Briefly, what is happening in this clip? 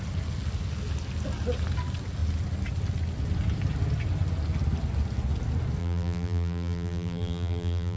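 Egg dish sizzling in a hot pan while it is stirred, over a steady low rumble.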